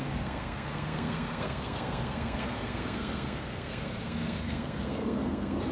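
Steady low hum of a vehicle engine, with a few short, high bird chirps near the end.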